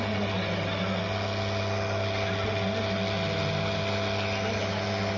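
Arjun 555 and Harsh 575 diesel tractors running steadily at high engine speed under heavy load as they pull against each other in a tug-of-war, with crowd voices beneath.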